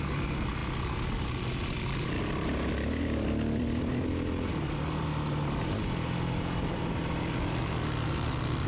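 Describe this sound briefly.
Yamaha WR250F dirt bike's 250 cc four-stroke single-cylinder engine running under way, its revs rising and falling again and again as the rider accelerates, shifts and backs off.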